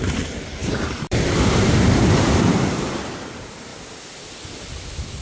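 Strong sea waves washing in. One wave surges up loudly about a second in and dies away over the next two seconds.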